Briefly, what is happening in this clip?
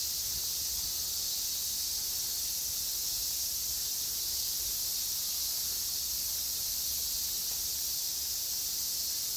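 Chorus of cicadas in the park trees, a steady high sizzling drone that holds unbroken throughout.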